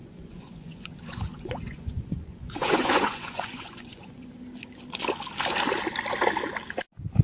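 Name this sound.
water splash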